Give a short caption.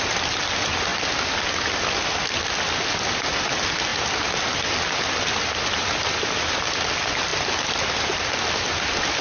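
Steady rain falling: an even hiss of rainfall with many individual drops striking sharply here and there throughout.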